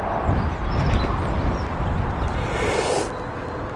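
Outdoor background noise: a steady low rumble with hiss, with no single clear source, rising briefly in hiss about three seconds in.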